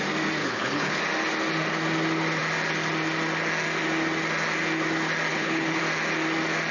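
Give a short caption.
Electric mixer grinder (mixie) running steadily with a motor hum, grinding cat food.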